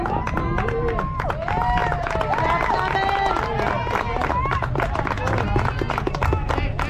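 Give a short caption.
Voices chatting at a softball game.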